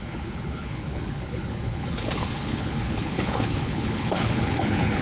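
A steady low rumble that slowly grows louder, with a few faint clicks and one sharp click about four seconds in.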